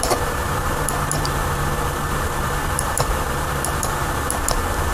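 Computer mouse left button clicking: about a dozen faint, sharp clicks at irregular intervals, several in quick pairs, over a faint steady hum.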